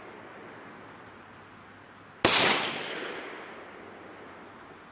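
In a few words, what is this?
pistol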